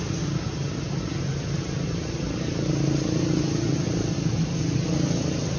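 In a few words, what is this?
vehicle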